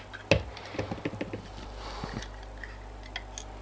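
Light clicks, taps and scrapes of plastic parts being handled and pulled apart: the housing of a modular automatic transfer switch's handle mechanism separated by hand. A cluster of sharp clicks comes in the first two seconds or so, then one more click later.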